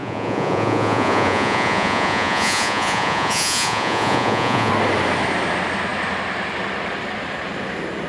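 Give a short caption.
BR Class 08 diesel shunter's English Electric six-cylinder diesel engine running as it hauls coaches slowly along the platform. Wheels squeal and clank on the rails as the coaches roll past.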